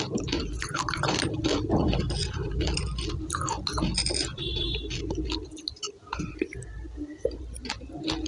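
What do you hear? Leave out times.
Close-up eating sounds: chewing and crunching in the mouth, with many sharp wet clicks.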